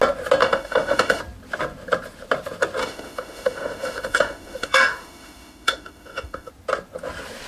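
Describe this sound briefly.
Sheet-steel housing and metal fittings clinking, knocking and scraping as they are handled and screwed together with hand tools.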